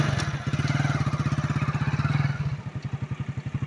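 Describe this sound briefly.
An engine running close by.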